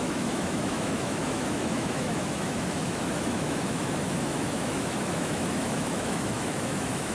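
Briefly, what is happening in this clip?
Muddy floodwater rushing over a lake's overflow weir.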